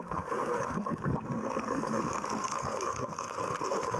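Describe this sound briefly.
Flowing stream water heard through an underwater camera: a steady rushing noise with a rough, crackling texture.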